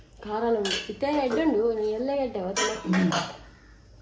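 A woman's voice with pitch bending up and down, broken by a few sharp metallic clinks of kitchen utensils, the loudest just before the end.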